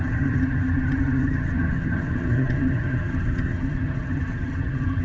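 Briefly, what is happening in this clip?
Steady engine and road noise inside a car's cabin while cruising on a highway, with faint tones slowly falling in pitch.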